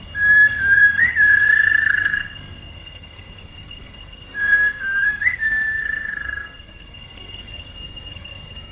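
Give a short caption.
Large-footed wren babbler giving its monotonous, melancholic whistled call.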